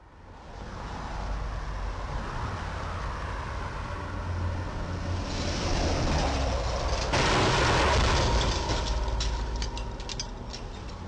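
Street traffic noise with a low rumble, fading in at the start. A box delivery truck speeds past close by: its noise swells about five and a half seconds in and is loudest for about a second, then eases off with a scatter of faint clicks and rattles.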